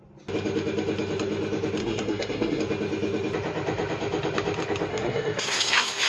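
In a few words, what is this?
motor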